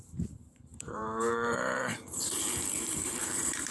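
A voice imitating a racing car engine with one drawn-out, slightly falling hum about a second in, lasting about a second. It is followed by a breathy rushing noise while the die-cast toy race car is pushed along the foam play mat.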